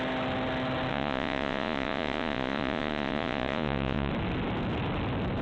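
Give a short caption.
Engine of a radio-controlled scale Sopwith Camel model in flight, heard loud and close from the onboard camera with wind rushing over the microphone.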